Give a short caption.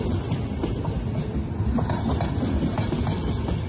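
Passenger coaches of a departing train rolling past close by, their wheels clattering over the rail joints in a dense, continuous run of clicks.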